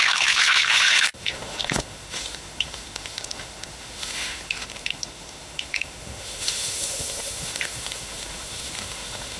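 Hot peanut oil in a cast iron pan: a loud steady sizzle for about two seconds that cuts off abruptly, then a quieter sizzle with scattered pops and crackles, the sizzle building again from about six seconds in.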